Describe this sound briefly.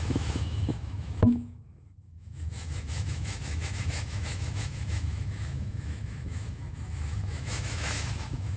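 Fingertips rubbing and massaging leftover sheet-mask essence into facial skin close to the microphone, a continuous scratchy rubbing.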